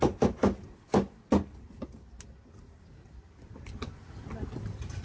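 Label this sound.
knife chopping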